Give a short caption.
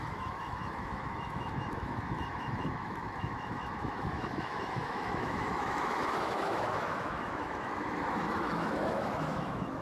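Road traffic passing on the adjacent multi-lane road: about four vehicles swell and fade in turn, the last with a deep rumble. Wind rushes over the microphone as the rider moves.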